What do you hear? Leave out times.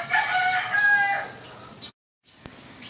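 Roosters crowing, three long crows over the span.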